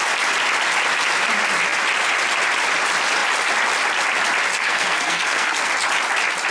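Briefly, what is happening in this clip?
Audience applauding, breaking out all at once and holding steady throughout.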